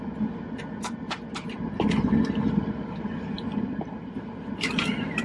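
Hands handling a mask: scattered light clicks and scrapes over a low steady hum.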